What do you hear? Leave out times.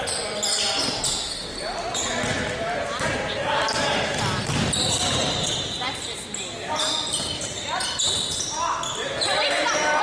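Basketball game in a gym: a ball bouncing on the hardwood floor, with indistinct voices from players and spectators, all echoing in the large hall.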